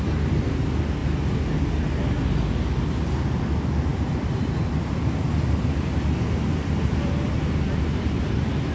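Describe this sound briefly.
Steady low outdoor rumble with a faint underlying hum.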